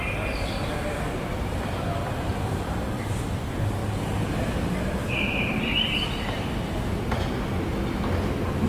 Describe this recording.
"Round five p.m. terrace with violin, bells and barking Lucy in the time of COVID19": soundscape. Chapter CLXXIV of Ascolto il tuo cuore, città. I listen to your heart, city, Wednesday, May 20th, 2021. Fixed position on an internal terrace at San Salvario district Turin. A violin is exercising in the south, shortly after 5 p.m. the bells ring out and Lucy barks and howls, as is her bad habit. More than one year and two months after emergency disposition due to the epidemic of COVID19. Start at 4:53: p.m. end at 5:24 p.m. duration of recording 30’43”